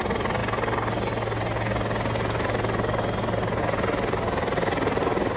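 Helicopter flying overhead with a large flag slung beneath it, its rotor and engine making a steady drone.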